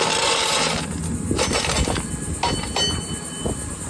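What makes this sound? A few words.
pellet hopper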